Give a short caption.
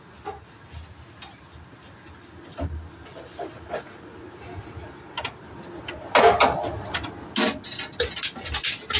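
Irregular light clicks and taps of a bare copper ground wire and hand tools against a steel breaker panel as the wire is bent and fed into the bus bar.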